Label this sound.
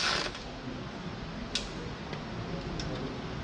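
ratchet wrench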